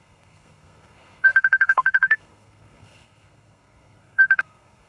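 Smartphone keypad beeps as a message is typed: a quick run of about ten short beeps, one of them lower, about one and a half seconds in, then three more near the end.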